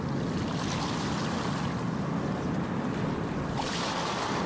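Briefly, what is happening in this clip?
Ocean waves washing onto a beach: a steady low rush of surf.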